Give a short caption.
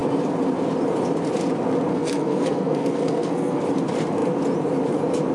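Steady cabin drone of an Airbus A321-231 in flight: engine and airflow noise heard from a window seat, with a few faint clicks.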